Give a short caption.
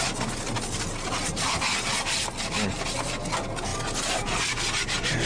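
Continuous loud, scratchy rubbing and rasping noise.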